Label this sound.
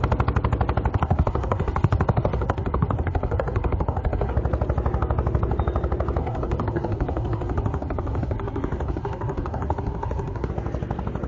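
boat engine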